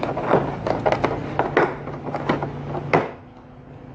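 Plastic-and-metal clicks and knocks of hand tools being handled in a hard plastic tool case, as a pair of scissors is pulled out of its moulded slot. The sharpest knocks come about half a second in and a little after three seconds, then it goes quieter.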